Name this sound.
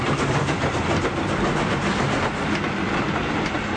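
steam locomotive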